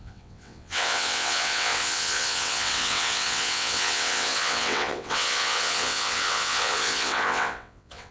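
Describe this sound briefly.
Reciprocating saw cutting between pallet deck boards and the stringer to sever the nails, with a high motor whine.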